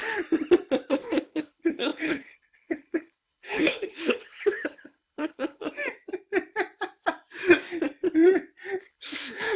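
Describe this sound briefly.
Men laughing at length in long runs of quick bursts, broken by short pauses.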